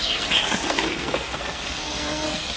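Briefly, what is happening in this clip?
Woodland birds singing repeated trills over a steady low rumble.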